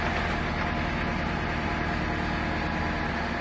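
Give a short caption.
A JCB excavator's diesel engine running steadily, a low even hum heard from inside its cab.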